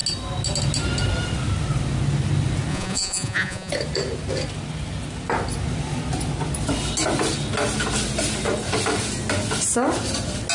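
A spoon stirring a bowl of raw tamarind rasam with mashed roasted brinjal and onion, clinking against the dish now and then in scattered short taps.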